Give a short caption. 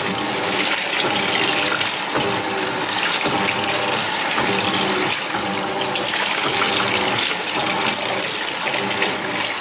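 Haier top-load washing machine agitating a tub of towels: water churning and sloshing steadily.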